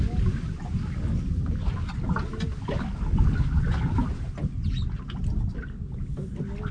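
Wind buffeting the microphone on a small boat at sea, a ragged low rumble, with water lapping at the hull and a few light clicks.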